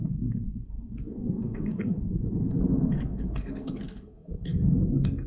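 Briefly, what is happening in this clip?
Computer keyboard typing: scattered, irregular keystrokes with a low rumble underneath.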